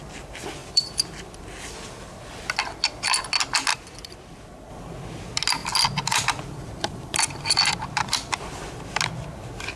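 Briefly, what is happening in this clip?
Metallic clicks and clacks from a CZ 550 bolt-action rifle in .30-06 being handled and loaded, the bolt worked back and forth. The clicks come in several short clusters with pauses between.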